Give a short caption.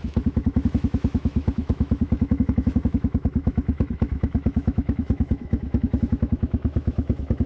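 ATV engine idling close by with a rapid, even putter, while pelletized lime is poured from a bag into a tow-behind spreader's hopper.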